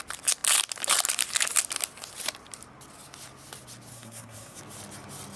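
A baseball card pack wrapper being torn open and crinkled, loud crackly rustling for about two seconds near the start. A quieter steady low hum follows in the second half.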